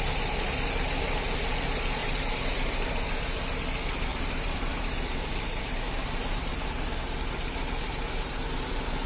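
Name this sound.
car engine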